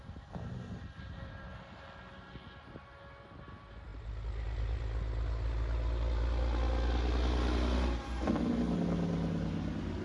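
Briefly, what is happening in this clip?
Diesel semi-truck engines. First comes a loud, deep engine-brake (Jake brake) bark that slowly falls in pitch as the truck slows.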